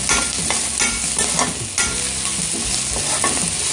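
Chopped onion and garlic sizzling in oil in a stainless steel kadhai while a spatula stirs them, with several sharp scrapes and knocks of the spatula against the pan over a steady sizzle. The onion is being sautéed until it turns reddish.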